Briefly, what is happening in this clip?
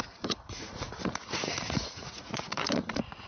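A wire-mesh gate rattling and clanking as it is handled and opened, with a few short squeaks and a run of irregular knocks.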